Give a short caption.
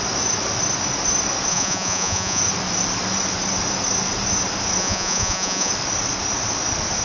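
Steady, high-pitched chorus of insects with a fast, even pulse.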